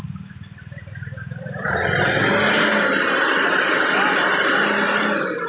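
Heavy diesel engine throbbing at a low, even idle, then revved hard about one and a half seconds in and running loud and harsh under load as the backhoe loader works a stuck truck out of a ditch. Onlookers' voices sound over it.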